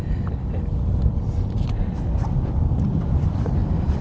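Wind rumbling on the microphone over choppy lake water lapping, with a faint steady hum underneath.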